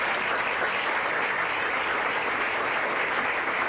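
Audience applauding, a steady clapping that holds throughout.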